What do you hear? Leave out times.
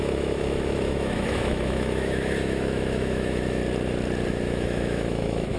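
Go-kart engine heard from on board, running hard with its revs rising on the straights and falling away into the corners, over and over.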